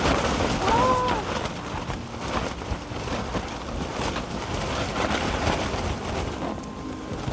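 Strong wind rushing and buffeting the microphone, a loud steady rushing noise, with one short rising-and-falling whine about half a second in.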